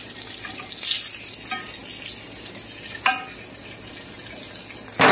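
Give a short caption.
Apple hand pies sizzling in hot frying oil, a steady hiss.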